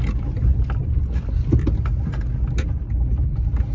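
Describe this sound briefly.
Vehicle driving over a rough, rocky dirt road, heard from inside the cab: a steady low engine and tyre rumble with frequent irregular knocks and rattles as the tyres hit rocks and the body jolts.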